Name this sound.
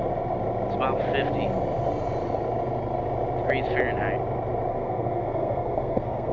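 motorcycle engine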